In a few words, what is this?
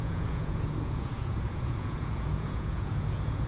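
cricket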